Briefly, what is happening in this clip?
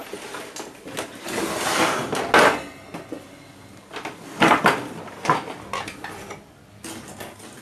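A Sony Trinitron CRT television running with its sound working but its picture collapsed to a single line, giving out a steady hiss with faint tones.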